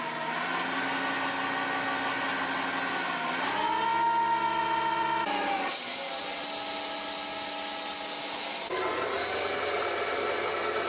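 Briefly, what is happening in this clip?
Engine-driven firewood processing machinery running. The engine's pitch sags under load and recovers several times.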